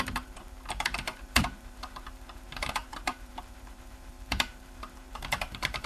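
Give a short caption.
Acorn Electron keyboard being typed on slowly, with irregular key clicks a few at a time and short pauses between them, over a steady low hum.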